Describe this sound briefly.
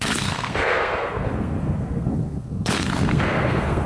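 An M1 Garand semi-automatic rifle firing .30-06 rounds.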